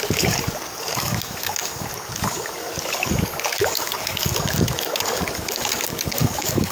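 Small waves lapping and splashing against the boat or shore, with scattered light clicks and low knocks at irregular intervals.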